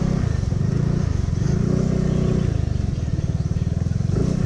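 Suzuki Skydrive Sport scooter's single-cylinder engine running as it is ridden, the engine note easing off and picking up again a few times with the throttle.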